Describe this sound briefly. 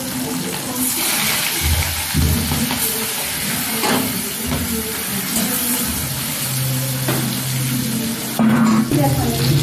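Hilsa fish pieces frying in hot oil in a metal kadai: a steady sizzle, broken by a few sharp knocks.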